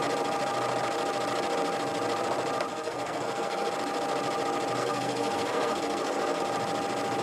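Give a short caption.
Small metal lathe running with a carbide tool turning down a connecting-rod bar in an interrupted cut, chips coming off steadily; the machine gives a steady whine throughout.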